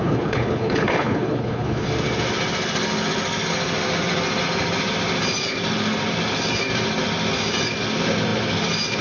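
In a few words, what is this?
band saw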